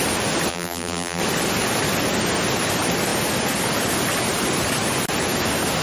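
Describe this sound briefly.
Waterfall: a steady, unbroken rush of falling water, fullest in the low-middle range, with no let-up or change.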